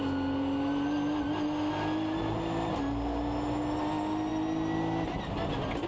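Nissan GT-R Nismo GT3's twin-turbo V6 heard from inside the cockpit, accelerating with its pitch rising slowly. A gear change with a sharp click comes about halfway through, then the pitch climbs again until the engine is lifted off near the end, with another click.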